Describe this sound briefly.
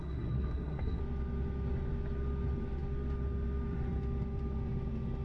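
Kioti RX7320 tractor's diesel engine running steadily as heard inside its cab while driving.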